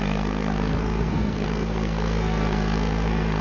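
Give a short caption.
Farm tractor engine running steadily under the load of pulling a two-bottom moldboard plow through sod.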